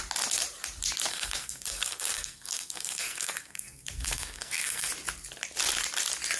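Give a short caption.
A child biting and chewing a freeze-dried Earth jelly (planet gummy) that has gone hard and crisp.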